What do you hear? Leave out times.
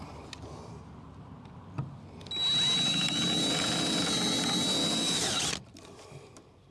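Cordless drill boring a pilot hole into a wooden board. A few light handling clicks come first.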